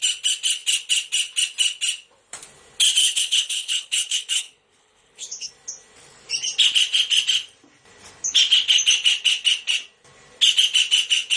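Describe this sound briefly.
A kingfisher calling in rapid runs of sharp, evenly repeated notes.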